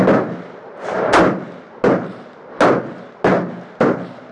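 Rifle gunfire: about six loud shots, unevenly spaced half a second to a second apart, each a sharp crack that dies away quickly.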